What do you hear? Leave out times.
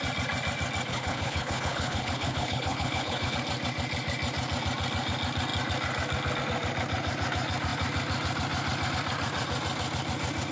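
Single-cylinder diesel engine of a công nông two-wheel tractor running with a steady, rapid thumping beat, the tractor bogged in mud.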